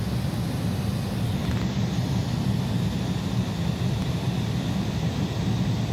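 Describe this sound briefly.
Steady low drone of an airliner heard from inside its cabin, with no rise or fall.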